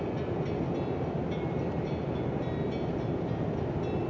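Steady road and engine rumble inside a car's cabin cruising at highway speed.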